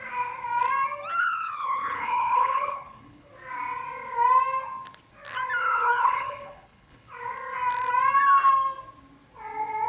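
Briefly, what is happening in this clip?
Newborn Norwegian Forest Cat kitten, five days old, crying over and over.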